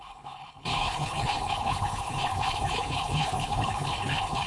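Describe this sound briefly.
Microwave-oven turntable motor turning a home-made rotating platform.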